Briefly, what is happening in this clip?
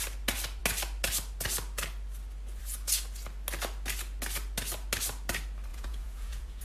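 Gaïa oracle cards being shuffled by hand.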